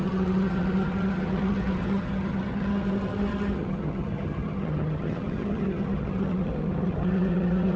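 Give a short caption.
Race car engine running hard on track.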